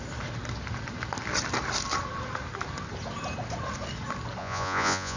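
A homemade smoke device's fuse lit and sputtering, with irregular sharp crackles and clicks, loudest about two seconds in and again near the end, and a few short chirp-like tones in between.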